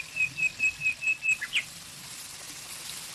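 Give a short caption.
Boneless chicken thighs sizzling in oil and margarine in a grill pan.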